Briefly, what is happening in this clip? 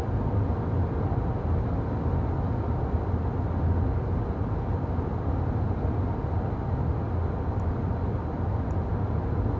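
Car driving, a steady low rumble of engine and road noise.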